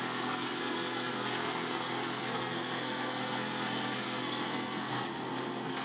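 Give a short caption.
Large engine of tree-removal equipment running steadily at a constant speed, with a few brief knocks now and then.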